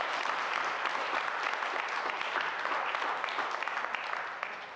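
Audience applauding, many hands clapping together, dying away about four and a half seconds in.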